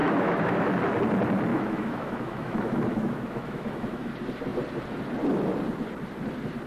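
Thunder: a long rumbling roll that slowly fades away.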